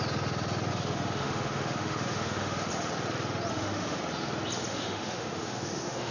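A steady low engine hum that slowly fades, with a few short high chirps over it.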